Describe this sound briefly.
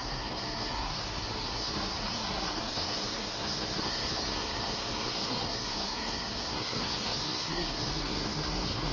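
Steady rush of fast-running floodwater pouring over a road culvert, heard from inside a car.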